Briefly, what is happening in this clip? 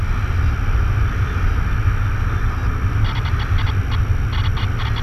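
Wind rushing over the camera's microphone in paraglider flight, a steady low rumble.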